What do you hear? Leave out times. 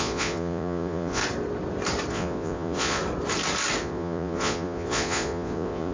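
A 3x3 speedcube being turned rapidly during a timed solve.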